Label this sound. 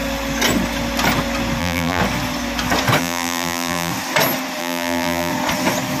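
backhoe loader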